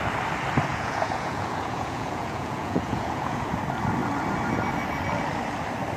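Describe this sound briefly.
Steady rush of wind buffeting the microphone over the hum of road traffic, with a few light knocks.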